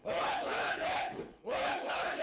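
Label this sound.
shouting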